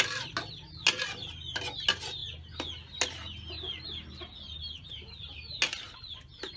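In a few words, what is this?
spatula and wok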